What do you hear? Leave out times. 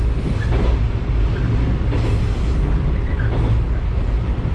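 Electric local train running along the line, heard from inside the rear cab: a steady low rumble of wheels on rail with frequent clicks and clacks over the track.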